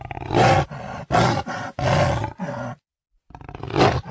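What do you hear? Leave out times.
Jaguar roaring.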